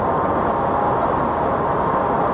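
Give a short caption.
Wind rushing over the action camera's microphone as a tandem paraglider flies: a loud, steady roar of wind noise.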